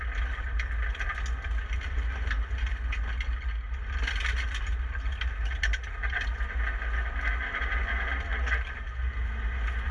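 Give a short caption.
BMW E30 318i rally car's four-cylinder engine running hard on a gravel stage, heard from inside the cabin over a heavy road rumble, with frequent sharp ticks of stones and gravel hitting the car.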